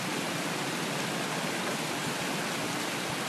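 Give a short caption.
Small stream rushing down a short cascade over rocks, a steady, even wash of water.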